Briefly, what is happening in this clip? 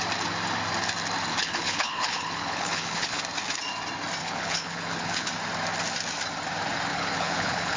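New Holland 8360 tractor's diesel engine running steadily at working revs, driving a hedge-cutter flail head with a constant whirring hiss.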